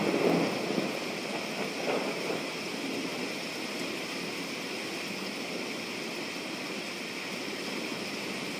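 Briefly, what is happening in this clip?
Steady rain with rolling thunder.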